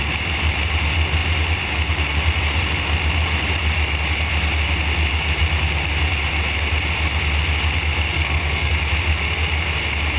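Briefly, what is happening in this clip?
Van's RV-4 light aircraft in flight: its piston engine and propeller running at a steady cruise drone, mixed with wind rushing over the under-fuselage microphone.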